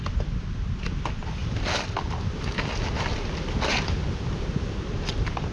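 Dry leaf litter and twigs crackling and rustling, with scattered small clicks and two louder rustles about two and four seconds in.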